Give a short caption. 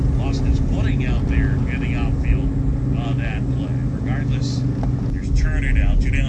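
A car driving along a road, heard from inside the cabin: a steady low engine and road rumble.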